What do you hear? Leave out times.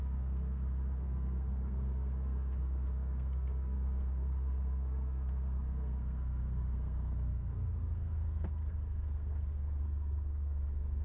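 Cessna 152's Lycoming O-235 four-cylinder engine and propeller running at low taxi power, heard from inside the cabin.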